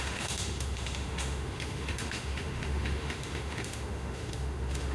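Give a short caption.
Paintball guns firing.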